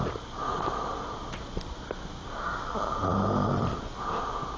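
A sleeping man snoring: a low rattly snore as it starts and another a little past halfway, about three and a half seconds apart, with breathy air between them.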